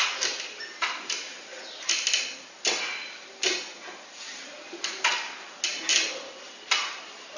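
Whiteboard eraser wiped back and forth across a whiteboard: a string of brisk swishing strokes, about one or two a second, as the board is cleared.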